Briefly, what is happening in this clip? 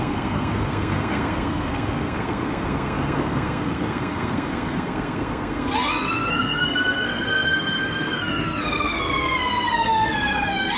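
Traffic engines and tyres running steadily.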